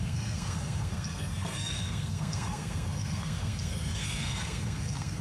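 Forest wildlife calls: short high chirps repeating about every half second, with a few louder high calls that fall in pitch, about two and four seconds in, over a steady low rumble.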